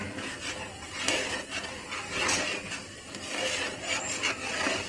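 A long metal spoon stirring thick haleem in a large metal pot, scraping through the paste and against the pot in repeated strokes about once a second.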